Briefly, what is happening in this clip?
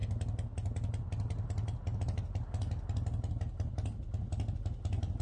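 Harley-Davidson Springer Softail's air-cooled V-twin running steadily through its fishtail exhaust, a low, fast, even pulsing.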